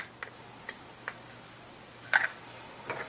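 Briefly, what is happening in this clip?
Plastic paint cups and wooden craft sticks clicking and tapping irregularly as the cups are picked up, tipped to pour and set down.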